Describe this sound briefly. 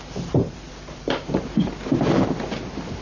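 Household objects being handled and moved about: a series of sharp knocks and thuds.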